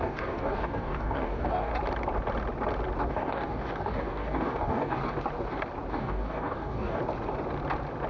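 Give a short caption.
Jeep driving along a rough dirt trail, heard from inside the cab: a dense crackle of tyres on gravel and dry leaves with small rattles and knocks over a low, steady engine hum.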